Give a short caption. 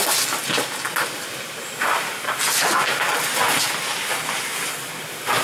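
Footsteps crunching and rustling irregularly through leaf litter and strips of bark on the forest floor.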